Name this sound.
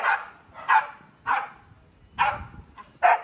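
dog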